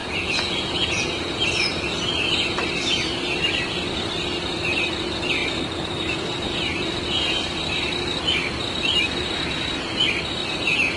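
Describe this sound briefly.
Outdoor garden ambience.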